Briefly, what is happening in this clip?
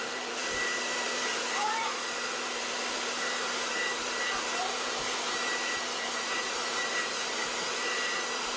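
Hair dryer running steadily, a rush of air with a constant whine.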